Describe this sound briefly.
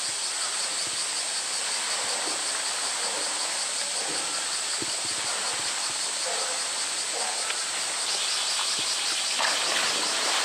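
Steady drone of summer insects.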